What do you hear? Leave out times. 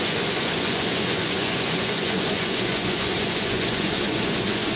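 Waterfall.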